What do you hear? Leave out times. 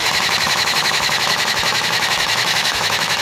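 Airsoft gun firing full-auto in one long, unbroken burst: a fast, even rattle of shots.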